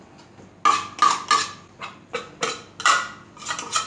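Metal spoon scraping and tapping tuna out of a tin can into a blender jar: a run of short scrapes and clinks starting about a second in.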